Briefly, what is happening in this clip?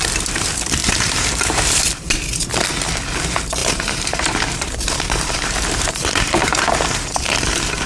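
Hands crushing and squeezing dyed gym chalk, a continuous dry crumbling crunch with many small sharp crackles.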